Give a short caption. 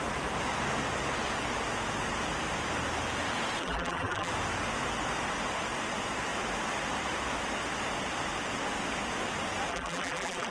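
Tiered stone fountain's water cascading in sheets over its tiers into the basin, a steady, even splashing.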